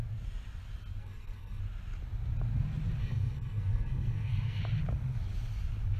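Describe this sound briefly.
Wind buffeting an action camera's microphone as a snowboard rides through powder.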